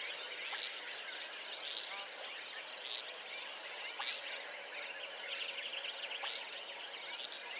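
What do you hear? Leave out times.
Outdoor insect chorus: a continuous high-pitched trill, with many short chirps and calls scattered through it.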